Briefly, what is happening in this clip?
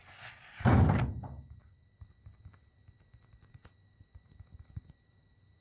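A school textbook being handled, its pages rustling.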